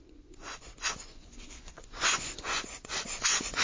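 Hand-squeezed rubber bulb air blower puffing air into an empty watch case to clear dust: short breathy hisses, a few spaced ones at first, then a quick run of about three a second from halfway on.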